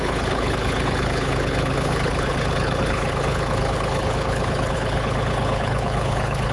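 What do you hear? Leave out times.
Iseki TPC15 crawler tractor's three-cylinder diesel engine idling steadily.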